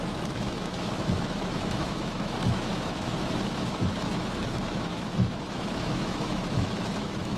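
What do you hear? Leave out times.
Heavy rain hitting a car's windshield and roof, heard from inside: a steady hiss with a scatter of small low knocks from drops striking the body.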